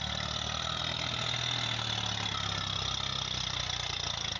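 Diesel tractor engine running steadily at an even pitch, hauling a trolley loaded with paddy through a soft paddy field.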